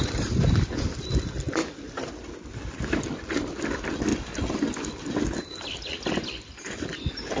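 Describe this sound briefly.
Footsteps of a person walking on a dry dirt path strewn with leaves and grit: irregular soft steps.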